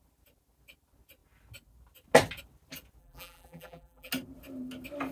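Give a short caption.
Metal clunks and knocks as a mainspring winder is handled and set into a bench vise.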